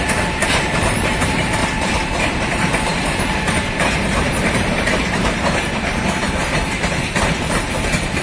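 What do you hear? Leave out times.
An EP20 electric locomotive and its long passenger train rolling past as they arrive at a station, wheels clicking steadily over the rail joints.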